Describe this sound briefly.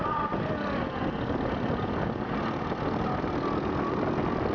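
Small off-road vehicle engines running on a gravel track, under a steady, dense rushing noise with no clear breaks.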